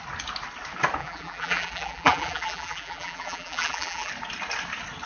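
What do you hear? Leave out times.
Beef, onion and chilli sizzling in a frying pan over a low gas flame: a steady hiss with scattered crackles and pops.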